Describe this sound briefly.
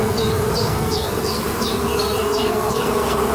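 Honeybees humming at a busy hive entrance.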